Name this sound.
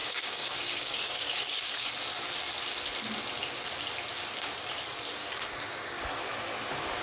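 frying food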